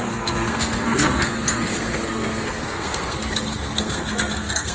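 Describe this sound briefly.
A motor running steadily with a low hum, over a constant rushing noise of open air.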